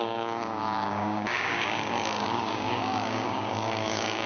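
Seat Ibiza 2.0 rallycross-style race car's four-cylinder engine running hard at steady high revs on a dirt track, with tyre and dirt noise over it. The sound jumps abruptly about one and a half seconds in, with more hiss above the engine after.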